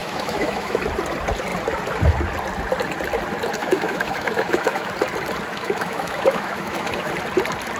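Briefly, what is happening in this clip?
Small rocky woodland brook, full after a day and a half of rain, running and trickling over stones in a steady rush.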